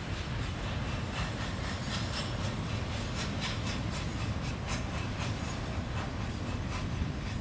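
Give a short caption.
CSX freight train passing close by.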